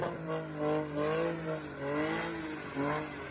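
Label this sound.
car engine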